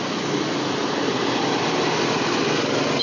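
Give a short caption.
A steady low rumble like passing traffic.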